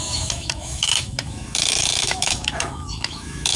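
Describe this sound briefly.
Toy remote-control excavator's small electric gear motors running as it swings and works its boom and bucket, whirring and clicking like a ratchet.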